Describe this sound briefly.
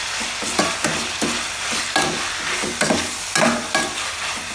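Metal spoon stir-frying sliced buffalo calf skin and tomatoes in a metal pot: irregular clinks and scrapes of the spoon against the pot over a steady sizzle.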